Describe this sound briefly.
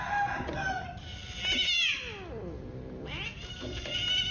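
Domestic cats mating, with drawn-out yowls.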